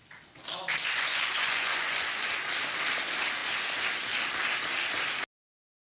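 Audience applause from a seated crowd in a hall, starting about half a second in and cut off abruptly about five seconds in.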